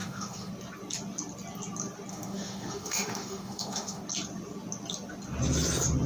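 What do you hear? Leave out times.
Eating sounds: a metal spoon clinking and scraping against a glass soup bowl in scattered sharp clicks, with soft mouth sounds between.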